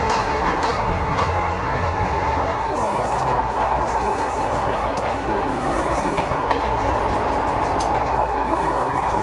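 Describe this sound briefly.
Passenger train running steadily along the rails: a continuous rumble with a few scattered sharp clicks from the wheels over rail joints.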